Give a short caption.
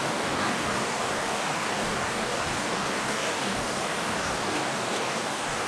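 A shallow rocky river rushing over boulders and small cascades: a steady, even rush of water.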